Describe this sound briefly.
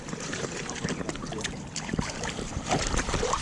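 River water splashing and sloshing close to the microphone, with many small crackling drops.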